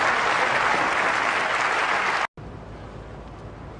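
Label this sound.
applause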